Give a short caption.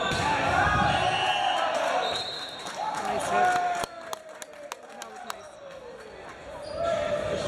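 Indoor volleyball rally in a school gymnasium: the ball struck and hitting the hard floor amid players' calls and spectators' shouts, all echoing in the large hall.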